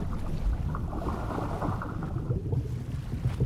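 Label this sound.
water bubbling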